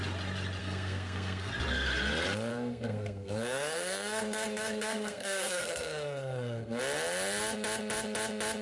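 Sports car engine idling low for about two seconds, then revved up and down several times, its pitch climbing and falling in long sweeps, with short stretches of crackling.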